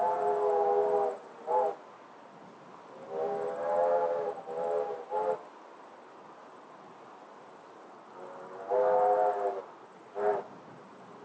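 Distant train sounding a multi-note chime whistle in three groups: a long blast and a short one, then a long blast and two short ones, then a long blast and a short one.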